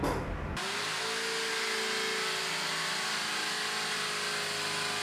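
Electric drill motor running at a steady speed, a high hiss with a steady whine in it, starting abruptly about half a second in.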